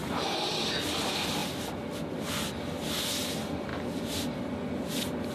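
A person breathing slowly and audibly, with soft breath swells loudest about half a second in and again near three and a half seconds in.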